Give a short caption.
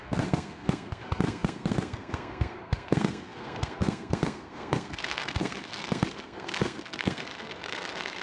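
Aerial fireworks bursting and crackling: a dense, rapid run of bangs and crackles.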